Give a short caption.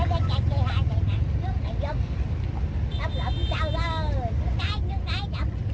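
Steady street traffic noise from motorbikes and cars passing on a busy road, with people's voices talking over it throughout.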